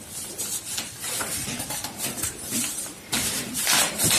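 A sheet of paper being folded and creased by hand: faint rustling and rubbing of paper, with a few louder rustles about three and a half seconds in.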